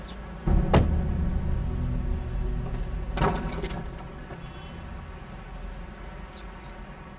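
Car doors shutting with a thump about half a second in and again a few seconds later, over a low vehicle engine rumble that fades away toward the end.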